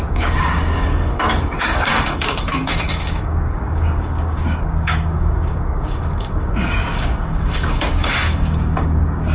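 Scattered metallic clicks and clanks of hand tools and a threaded pulley installer on a power steering pump pulley, in clusters near the start and again near the end, over a steady low hum.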